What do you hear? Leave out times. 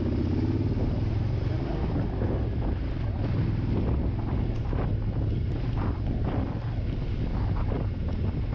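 On-board sound of an adventure motorcycle riding a dirt forest road: the engine runs steadily, its pitch shifting with the throttle, with wind buffeting the microphone and scattered knocks from the rough surface.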